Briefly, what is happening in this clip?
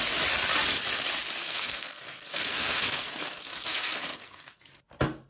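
Thin plastic packaging bag crinkling and rustling as it is handled and pulled off a hard plastic toy part.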